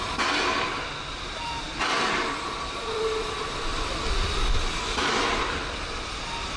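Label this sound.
steam locomotive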